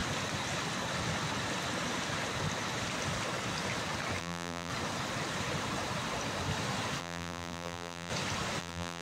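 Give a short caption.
Shallow water running over low stone steps: a steady, faint rushing.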